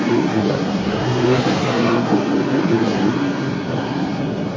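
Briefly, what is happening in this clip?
Several flat-track racing motorcycle engines running hard on a dirt short track, their overlapping pitches rising and falling as riders work the throttle through the turn.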